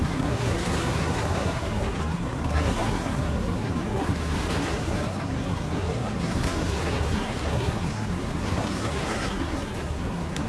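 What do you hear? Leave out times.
Small waves washing steadily onto a sandy beach, with wind and a continuous low rumble underneath.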